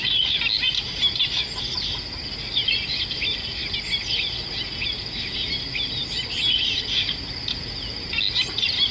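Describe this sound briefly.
Wild birds chirping and calling in quick bursts that come and go, over a constant high-pitched whine.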